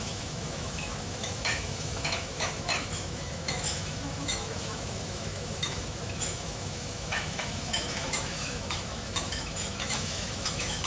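Metal utensils clicking and tapping irregularly on a teppanyaki griddle, over a steady hiss of food sizzling.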